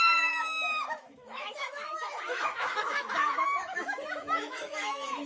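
A group of people talking excitedly over one another in a small room, opening with one voice holding a high shout for about a second.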